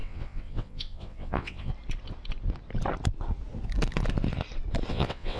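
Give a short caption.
Close-up biting and chewing of hard, crunchy frozen treats, with many irregular sharp cracks as the coating breaks between mouth noises.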